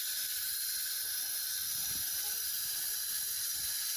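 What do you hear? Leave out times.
Construction-site background noise: a steady high hiss with scattered low knocks and rattles from work and machinery.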